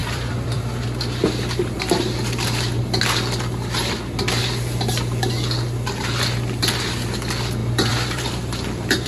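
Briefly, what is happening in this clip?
Clattering and clinking of pots, dishes and metal utensils over a steady low hum.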